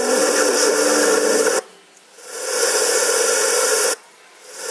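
Static hiss from a motorcycle MP3 player's FM radio through its two speakers, coming in bursts of about a second and a half that swell up and cut off sharply with short silent gaps between, as the tuner moves between stations.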